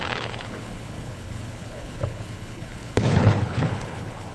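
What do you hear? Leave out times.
Aerial firework shells bursting.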